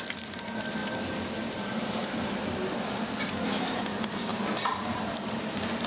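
Paper burger wrapper crinkling and crackling as the burger and bun are handled on it, with scattered sharp clicks over a steady background din.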